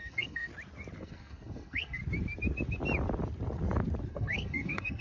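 A whistled call repeated three times: each a quick rising swoop followed by a fast run of short, slightly rising notes, over a low rumbling noise.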